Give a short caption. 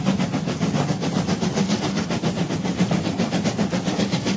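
Steam locomotive hauling a train, running steadily with wheel and rail noise.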